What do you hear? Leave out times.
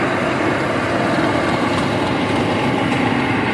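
Class 37 diesel locomotive, with its English Electric V12 engine running, passing with a freight train of JNA box wagons, the wagon wheels rolling on the rails. The sound grows louder as the locomotive comes past.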